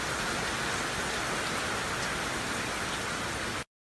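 Heavy rain falling during a storm, a steady, even hiss that cuts off suddenly just before the end.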